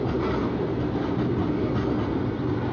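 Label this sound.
freight train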